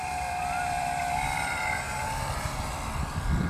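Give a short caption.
Electric brushless motor and 15-inch propeller of a radio-controlled flying wing whining in flight.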